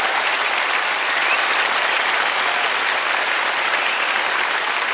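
Large theatre audience applauding, the clapping slowly tapering off.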